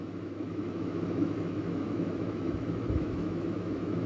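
Steady low hum and hiss of background room noise, with one soft low bump about three seconds in.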